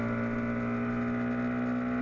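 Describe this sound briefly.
Racing motorcycle engine at high revs, heard from a camera mounted on the bike, with rushing wind.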